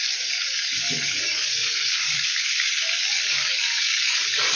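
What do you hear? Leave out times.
Butter melting in hot oil in a kadai, sizzling with a steady frying hiss.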